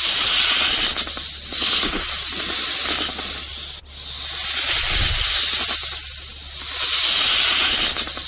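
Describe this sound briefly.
Snake hissing.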